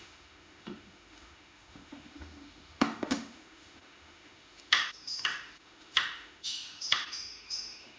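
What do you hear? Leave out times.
Kitchen knife slicing strawberries on a wooden cutting board: irregular knocks of the blade striking the board, some in quick pairs.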